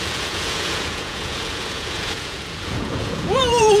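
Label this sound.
rain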